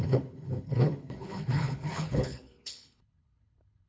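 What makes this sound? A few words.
hand saw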